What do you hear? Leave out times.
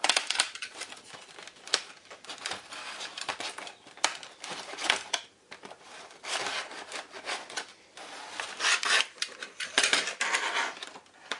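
Clear plastic blister packaging crinkling, crackling and clicking as it is handled and opened, in irregular bursts with short pauses.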